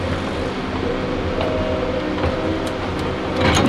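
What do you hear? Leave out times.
Diesel engine of a Tigercat 234B log loader running steadily under hydraulic load.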